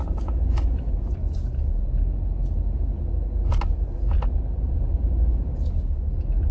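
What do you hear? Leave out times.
Road noise inside a moving car at low speed: a steady low rumble of engine and tyres.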